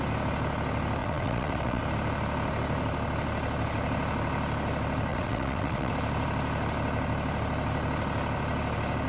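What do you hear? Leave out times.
Sonalika DI-740 tractor's diesel engine running steadily while towing a turmeric polishing drum.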